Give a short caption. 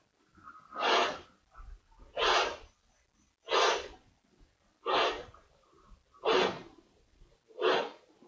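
A person breathing hard while blowing up an inflatable vinyl raft by mouth.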